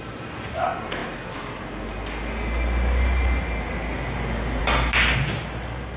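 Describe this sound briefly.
A pool shot.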